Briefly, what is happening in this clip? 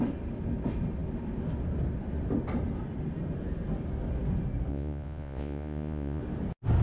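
Passenger train running slowly into a station, its wheels rumbling and clattering on the rails, heard from an open coach doorway.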